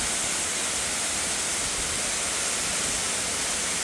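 A waterfall's steady rushing roar. The falls are running full with rainy-season water.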